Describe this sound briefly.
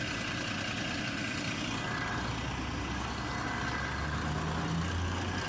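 Mercedes-Benz Citaro O530 Facelift bus's OM 906 hLA six-cylinder turbodiesel idling steadily, with the Voith DIWA automatic gearbox loud over it as steady high tones.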